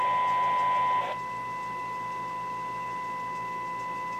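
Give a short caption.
BTech UV25X4 mobile radio's speaker playing a steady 1 kHz test tone over hiss, received from a service monitor.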